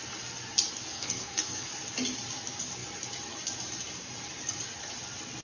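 Egg-battered bread frying in desi ghee in a nonstick pan on a low flame: a steady sizzle with scattered small crackles. The sound cuts out for a moment near the end.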